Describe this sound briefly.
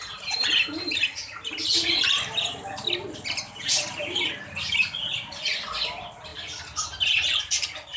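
Budgerigars chattering: a continuous run of short, rapid, high chirps and warbling squawks.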